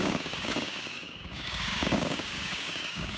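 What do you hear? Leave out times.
Daytime coloured-smoke fireworks barrage going off in rapid succession: a continuous run of bangs and crackling.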